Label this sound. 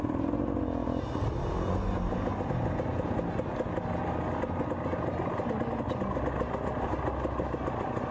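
dirt bike engine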